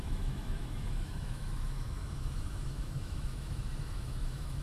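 Steady low rumble of a car coasting in neutral along a dirt track, heard from inside the cabin: tyre and road rumble with wind noise, even throughout.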